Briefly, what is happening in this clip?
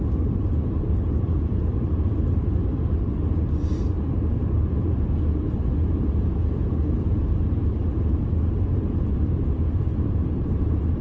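Steady low rumble of a road vehicle driving at constant speed, with an even level and no changes in pitch.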